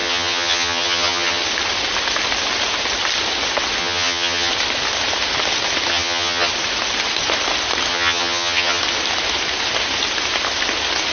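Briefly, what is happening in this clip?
Steady rain: an even hiss with many small drop ticks scattered through it.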